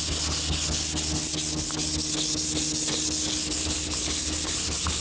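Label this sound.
sandpaper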